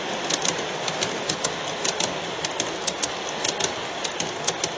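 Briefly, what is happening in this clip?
LGB G-scale model train rolling past: a steady running rumble with a quick, uneven run of sharp clicks as the wheels cross rail joints.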